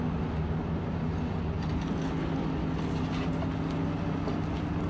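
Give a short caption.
Crawler excavator's diesel engine running steadily while it works, with several short bursts of clattering as gravel and rock are dropped from the bucket into a steel dump truck bed.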